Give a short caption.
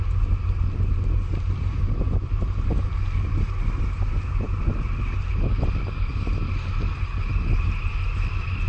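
Wind buffeting the microphone in a heavy, fluttering low rumble, with small waves splashing against the concrete breakwater blocks. A steady whine slowly rises in pitch underneath.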